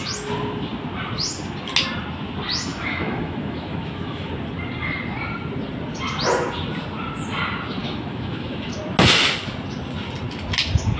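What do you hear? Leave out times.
Birds chirping in short rising calls.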